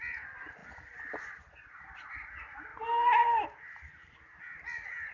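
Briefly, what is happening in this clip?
Crows cawing repeatedly.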